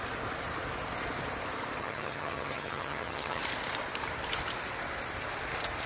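Steady outdoor noise of wind and shallow floodwater, with a few faint light splashes and ticks in the middle as a wet cast net and fish are handled in the water.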